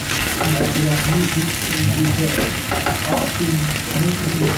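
Rice vermicelli, bean sprouts and meat sizzling in a frying pan while being stir-fried and tossed with chopsticks and a wooden spatula. Short scrapes and taps of the utensils against the pan run through the sizzle.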